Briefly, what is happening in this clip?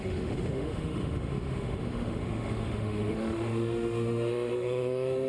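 Formula Vee racing car's air-cooled Volkswagen flat-four engine running hard under the onboard camera, its pitch climbing slowly as it pulls.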